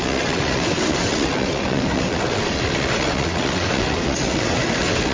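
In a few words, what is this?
freight train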